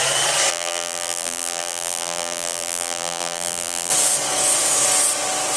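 Belt sander grinding a horn knife handle held against its abrasive belt: a loud, steady sanding hiss with slight swells over the machine's steady hum.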